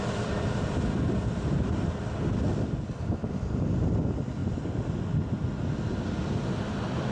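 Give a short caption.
Bucket truck engine running to power the hydraulics while the Altec aerial boom is lowered and stowed, mixed with heavy wind noise on the microphone.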